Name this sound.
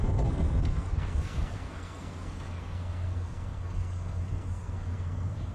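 wind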